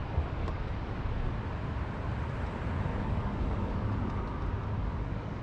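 Wind buffeting the microphone: a steady, gusting low rumble with a faint hiss above it.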